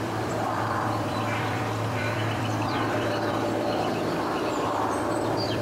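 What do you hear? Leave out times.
Scattered short bird chirps and calls over a steady low hum and faint background noise.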